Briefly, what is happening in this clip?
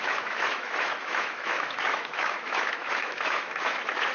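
Audience applauding.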